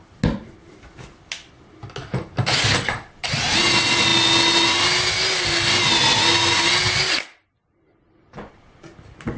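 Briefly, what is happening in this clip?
Cordless drill with a stepped bit boring pocket holes into a plywood strip held in a pocket-hole jig. There are four runs.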